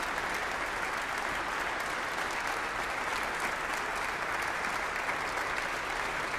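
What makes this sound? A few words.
applause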